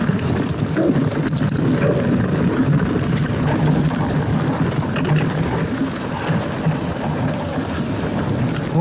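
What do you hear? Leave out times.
Commencal Meta TR mountain bike descending a loose dirt and stone trail: a steady rolling rumble from the tyres on the ground, with the bike rattling over the rough surface.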